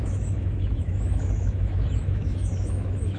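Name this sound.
wind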